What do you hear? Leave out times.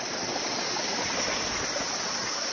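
Steady high-pitched insect chorus over the constant rushing of a small stream.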